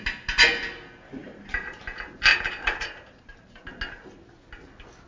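Metallic clinks and rattles of steel bolts and washers being handled and threaded by hand into the sheet-steel legs and shelf of a workbench. The clinks come in a few clusters, loudest about half a second in and again around two seconds in.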